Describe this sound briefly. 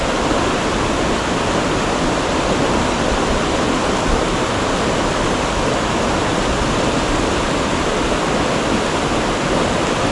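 Creek rapids rushing in a steady, unbroken wash of water.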